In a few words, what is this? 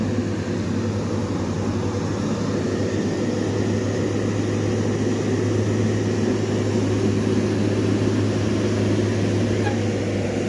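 truck engine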